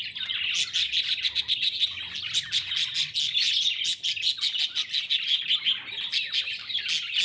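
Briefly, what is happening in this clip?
A flock of budgerigars chattering and warbling: many rapid chirps overlapping without a pause.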